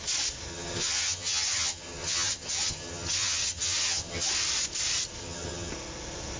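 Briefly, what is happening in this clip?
Gravity-feed air spray gun spraying primer onto a motorcycle frame, its hiss starting and stopping in quick short bursts as the trigger is pulled and released.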